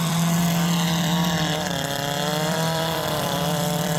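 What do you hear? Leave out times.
Engines of two 110-inch radio-controlled aerobatic biplanes running together, their pitch dipping and rising as the throttles change through the manoeuvres.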